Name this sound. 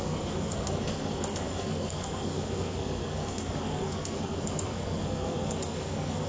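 computer mouse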